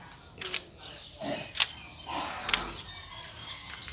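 Footsteps on a concrete lane: three sharp scuffs about a second apart, the middle one the loudest.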